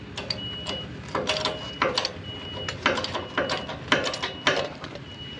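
Hydraulic bottle jack being hand-pumped to raise a pine log on a sawmill bed, giving a series of irregular metallic clicks and clanks from the handle and jack.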